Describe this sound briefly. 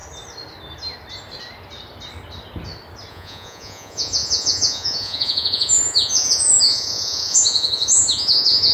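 Woodland songbirds singing.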